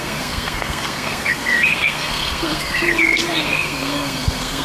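Small birds chirping in short bursts, twice, over a steady background of outdoor noise.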